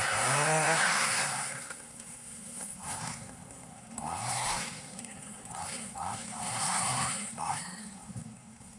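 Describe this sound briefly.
Small petrol engine of a motorised sickle-type oil palm pole cutter revving up hard and falling back to idle.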